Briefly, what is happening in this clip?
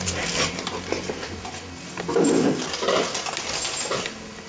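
A cat scuffling against slatted window blinds: irregular light tapping, rustling and clicking.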